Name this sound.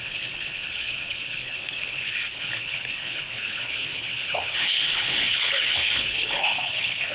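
water tap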